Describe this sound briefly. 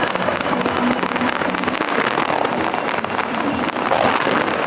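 Fireworks display going off in rapid succession: a dense, continuous crackling and popping of many shell bursts.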